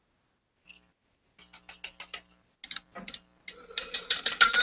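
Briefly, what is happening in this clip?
Hand-held toy noisemakers being tried out, making short trains of rapid clicking.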